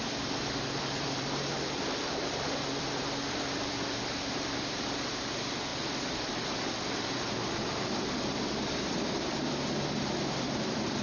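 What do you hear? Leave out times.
WashTec SoftCare 2 Pro rollover car wash gantry spraying water over a foam-covered car as it moves along it: a steady, loud hiss of spray over the low hum of its machinery.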